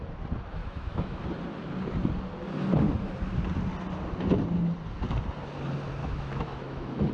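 RNLI inshore lifeboat speeding past, its outboard engines a steady hum whose note drops lower about two-thirds of the way through. Wind buffets the microphone and small waves break on shingle.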